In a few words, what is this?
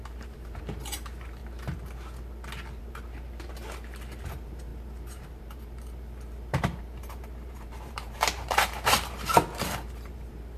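plastic wrap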